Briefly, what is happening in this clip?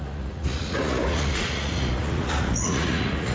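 Car body-shop machinery: industrial robots and pneumatic fixtures working on a car body, a steady mechanical din with clanks and knocks.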